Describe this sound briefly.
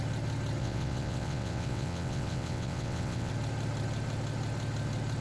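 Land Rover LR2 engine idling steadily with the air conditioning switched on.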